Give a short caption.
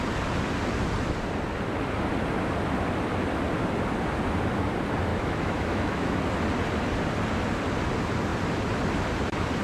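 A river in spate rushing over rapids close by: a steady, loud rush of white water from a stream swollen after heavy rain.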